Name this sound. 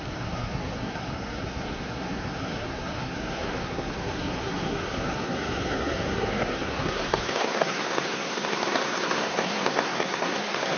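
water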